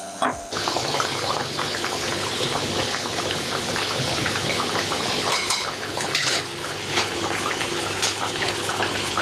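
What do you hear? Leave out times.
Thattai vadas (rice-flour and chana dal fritters) sizzling and crackling in a pan of hot oil, with small clicks of a wooden stick turning them against the pan.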